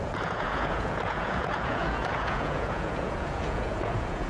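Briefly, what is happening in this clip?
Gunfire.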